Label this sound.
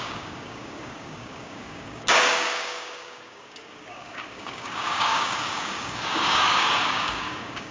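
handgun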